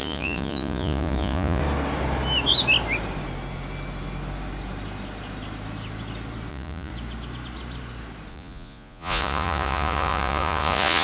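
Steady low hum of a truck engine running, with birds chirping over the first few seconds. About nine seconds in it drops out briefly and comes back; near the end a loud rushing hiss, like heavy rain or splashing water, takes over.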